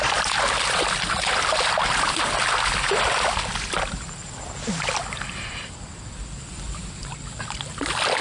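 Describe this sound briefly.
Someone wading through a flooded rice paddy: water sloshing and splashing around the legs as rice plants brush and rustle against them.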